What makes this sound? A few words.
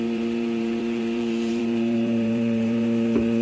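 electrical hum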